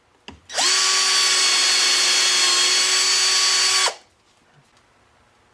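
Power drill drilling screw holes in PVC pipe: a click, then the drill runs at a steady speed for about three seconds with a steady whine and stops abruptly.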